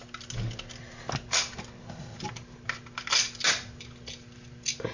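Plastic clicks and clacks from a handheld cassette tape recorder being handled, its buttons pressed and its cassette compartment worked: a scatter of sharp clicks, the loudest about a second in and a close pair around three seconds in.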